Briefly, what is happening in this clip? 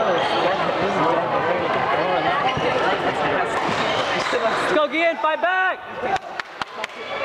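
Badminton play on a gym's hardwood courts: rackets hitting shuttlecocks and players' shoes thudding and squeaking on the floor, over steady voices echoing in a large hall.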